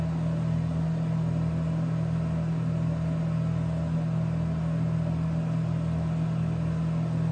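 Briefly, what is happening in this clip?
A steady low motor hum, unchanging in pitch and level.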